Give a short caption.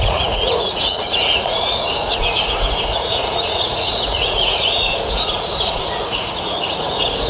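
A dense chorus of many songbirds singing at once.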